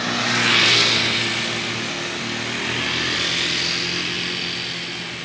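Street traffic: a vehicle passes close by, its engine and tyre noise swelling to a peak about half a second in and then slowly fading, over a steady low engine hum.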